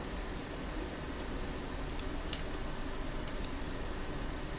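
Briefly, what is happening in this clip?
A few faint, scattered computer mouse clicks.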